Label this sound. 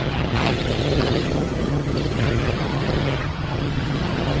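snowboard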